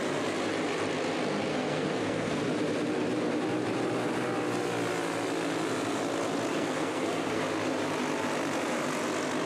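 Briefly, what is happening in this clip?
A pack of dirt-track racing go-karts running laps, their small engines buzzing together in a steady overlapping drone, with several pitches rising and falling as the karts pass.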